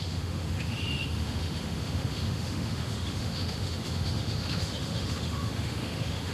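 Outdoor ambience: many small birds chirping and twittering in quick, scattered calls over a steady low rumble.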